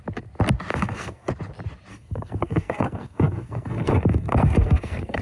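Handling noise from a phone being carried and moved about: irregular knocks, thumps and scraping, rustling rubs against the microphone.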